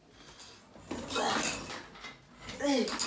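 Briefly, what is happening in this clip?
A man's strained grunts and whimpering breaths with each rep of a leg-extension set pushed to failure.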